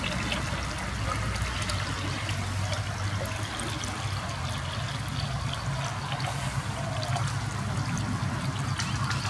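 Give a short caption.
Compost tea poured in a steady trickling stream from a plastic pipe container into a plastic jug that is already partly full, with a low steady rumble underneath.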